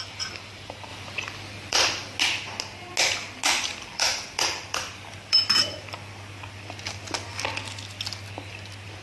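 A balut (fertilized duck egg) being tapped against something hard to crack its shell: about nine sharp clinking taps, roughly two a second. These give way to faint crackling as the cracked shell is picked off.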